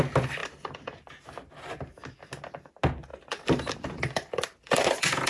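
A plastic Cloudees cloud case being pried open and handled: a run of small plastic clicks and taps, with a louder cluster of knocks about five seconds in.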